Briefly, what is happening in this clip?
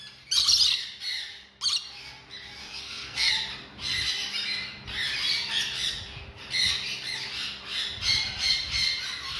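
Lories giving harsh, squawking calls over and over in quick succession, one after another with only brief gaps.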